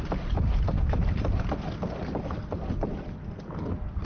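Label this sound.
wind noise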